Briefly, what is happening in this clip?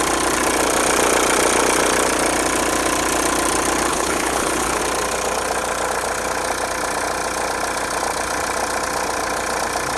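VW Golf 3 1.9 TDI (1Z) four-cylinder turbodiesel idling steadily with a knocking diesel clatter.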